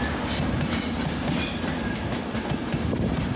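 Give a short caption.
A train running past on the tracks, its wheels clicking over the rail joints.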